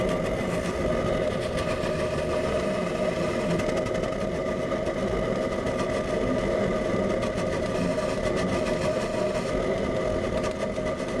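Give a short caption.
Homemade gasoline vapor burner running: a steady rushing flame with a few held tones over it and a fine, rapid crackle.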